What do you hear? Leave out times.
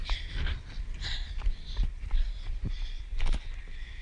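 Running footsteps on pavement picked up by a camera carried by the runner, with irregular knocks from each stride jolting it over a low rumble.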